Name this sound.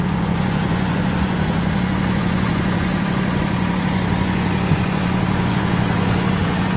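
tractor engine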